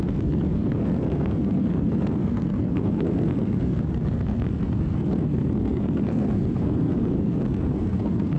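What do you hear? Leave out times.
Heavy wind buffeting on the microphone of a motorcycle ridden at speed.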